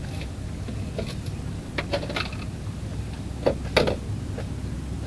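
A few scattered light clicks and knocks, irregular, over a low steady rumble.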